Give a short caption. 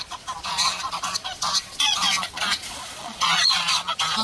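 Domestic geese honking, a flock calling in irregular loud bursts.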